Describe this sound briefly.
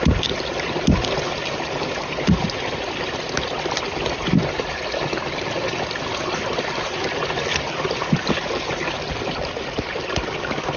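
Steady trickle of running water, with irregular sharp knocks of a knife chopping into cassava roots as they are cut and peeled.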